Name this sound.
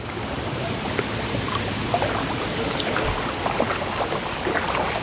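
floodwater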